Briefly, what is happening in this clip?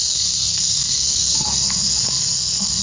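Steady chorus of forest insects, an even, shrill high-pitched hiss.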